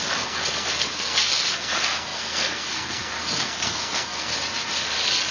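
Fire hoses spraying water onto a burning car: a loud, steady hiss of water jets and steam, swelling twice, over a steady low hum.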